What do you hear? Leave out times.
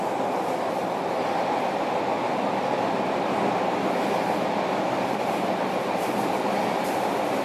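Onboard running sound of a JR Kyushu 305 series electric train, heard inside motor car MoHa 305-105 as it travels through a subway tunnel: a steady rumble of wheels on rail at an even speed, with no clear rise or fall in pitch.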